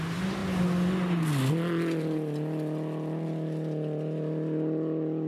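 Ford Fiesta rally car's four-cylinder engine pulling hard on a gravel stage. The revs dip briefly and climb again about one and a half seconds in, as at a gear change, then hold steady at high revs and fall away just before the end.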